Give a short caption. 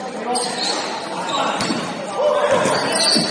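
A basketball bouncing on a hardwood gym court amid players running, with players' voices calling out across the court, all echoing in a large hall.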